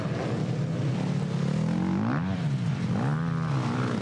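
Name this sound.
engine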